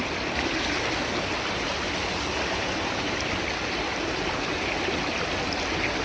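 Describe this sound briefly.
Shallow, rocky creek running steadily, its water rippling over stones and through a snag of sticks.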